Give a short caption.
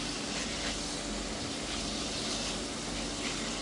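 Thin-sliced beef, onion and garlic sautéing in oil in a stainless steel pot, a faint steady sizzle, with a few light scrapes of a metal spoon stirring.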